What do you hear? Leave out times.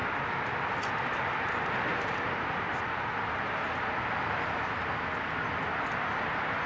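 Steady roar of road traffic on the bridge.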